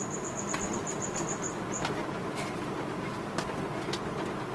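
A high, rapid, even trill of about nine chirps a second, typical of a cricket, stops about two seconds in. A skipping rope slaps the floor in a few sharp, scattered taps.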